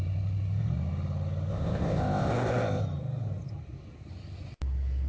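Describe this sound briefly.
Off-road trial buggy's engine revving up and down under load as it claws through a muddy hole.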